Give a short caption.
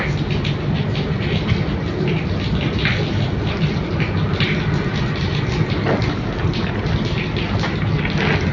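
Cooling tower water falling and splashing with a steady rain-like hiss and scattered sharp crackles, over a low steady hum.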